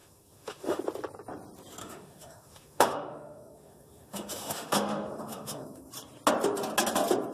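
Metal gas-grill cooking grates clanking and rattling as they are set back into place on the grill frame over lava rocks, in four clattering bursts that each ring out. The sharpest clank comes about two and a half seconds in.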